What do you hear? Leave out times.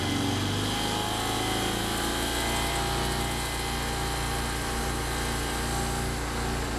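Briggs & Stratton 8 kW tri-fuel generator's engine running on gasoline.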